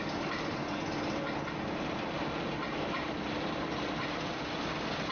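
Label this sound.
diesel shunter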